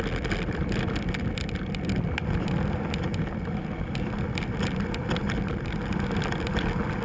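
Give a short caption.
Maxx Huraxdax fat bike rolling over a loose gravel and stone trail, heard from the bike itself: a steady low rumble of the wide tyres on the stones, with many small clicks and rattles.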